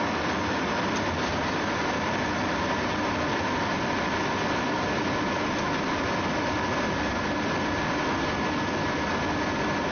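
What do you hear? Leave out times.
Cab noise of a 1948 Swedish class Hg electric locomotive under way: its noisy cooling fans run with a loud steady whine over the rumble of the ride.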